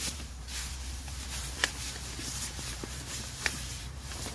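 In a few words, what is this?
fabric rustling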